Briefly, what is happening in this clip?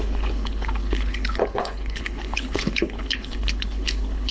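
Close-miked mouth sounds of a person eating spiced beef bone marrow: sucking it from the bone and chewing wetly, with many sharp clicks and smacks.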